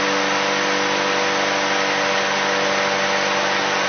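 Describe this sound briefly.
Steady hiss with a low electrical hum of several fixed tones, unchanging throughout: the recording's own noise floor in a quiet room.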